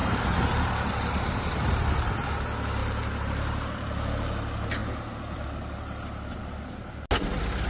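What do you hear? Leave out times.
Heavy diesel engines of earth-moving and farm machinery running, with a steady low rumble.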